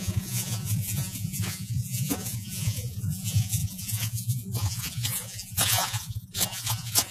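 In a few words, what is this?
water splashing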